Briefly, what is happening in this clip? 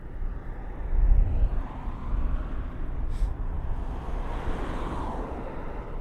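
A car passing on the road.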